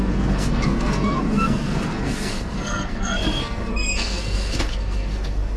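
Inside an Indian Railways 3rd AC coach: the steady low rumble of the train, with several short high-pitched squeals between about a half and four and a half seconds in.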